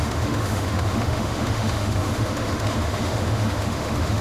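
Nanbu Jukan Railway rail bus's diesel engine idling steadily with a low, even rumble while the railcar stands at the platform.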